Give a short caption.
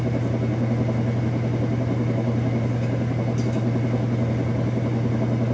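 KitchenAid Superba top-load washing machine spinning a full load.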